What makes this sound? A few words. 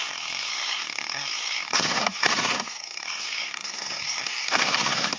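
airsoft gun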